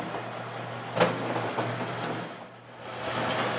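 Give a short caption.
Bakery dough-rolling machine running with a steady motor hum.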